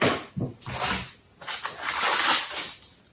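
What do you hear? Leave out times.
Crisp roast potato crust crackling in several short bursts as it is handled and broken apart by hand.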